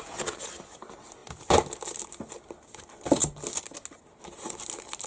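Plastic comic bags and a cardboard mailer rustling and crinkling as comics are slid out and handled. Two louder, sharper handling sounds come about one and a half seconds in and again about three seconds in.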